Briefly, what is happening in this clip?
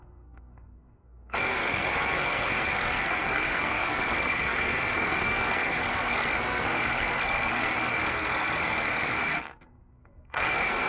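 Compact Milwaukee cordless impact wrench hammering in reverse on a 32 mm CV axle nut.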